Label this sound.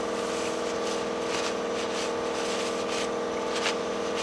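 spray paint can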